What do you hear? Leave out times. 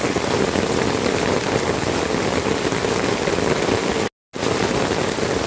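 Heavy tropical downpour: a steady, dense rush of rain falling on roofs and the ground.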